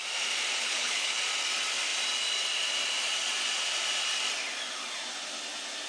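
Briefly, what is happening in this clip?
Bosch CM10GD compact miter saw running and crosscutting a quarter-inch plywood panel, a steady motor whine with a rushing noise.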